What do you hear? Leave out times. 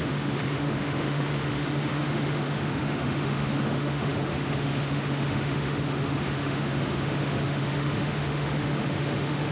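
Rice combine harvester running steadily at working speed while cutting and threshing rice, heard loud and close from on board: a constant low engine hum with a steady high whine over it.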